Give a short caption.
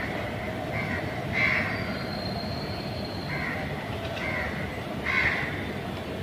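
Crows cawing, several short harsh calls, often in pairs, over a steady background hum.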